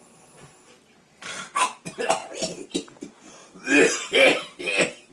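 A man waking with a start, coughing and clearing his throat in a run of short, loud sputters that begin about one and a half seconds in.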